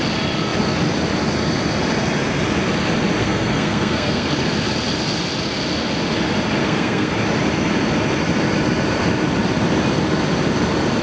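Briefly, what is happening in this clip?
Boeing 747-400 jet engines running as the airliner taxis: a steady rushing roar with thin high whines.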